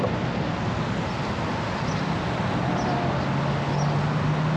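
Open-air background on a golf course: a steady hiss of noise, a few faint bird chirps, and a low motor hum that comes in about two seconds in and grows slightly stronger.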